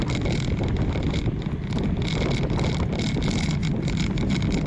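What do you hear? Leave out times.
Wind rushing over the camera microphone on a bicycle moving at about 30 km/h, a loud, steady rushing roar.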